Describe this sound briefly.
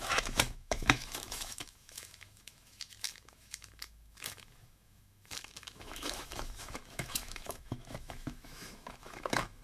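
Hands rummaging through a box of spare Swiss Army knife parts.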